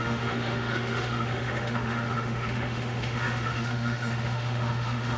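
Steady running water over a constant low hum.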